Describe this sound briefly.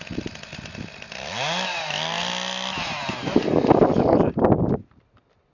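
A chainsaw running.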